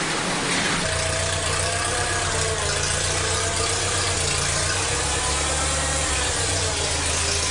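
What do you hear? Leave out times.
Farmall 504 tractor engine running at low speed as the tractor creeps into the shop.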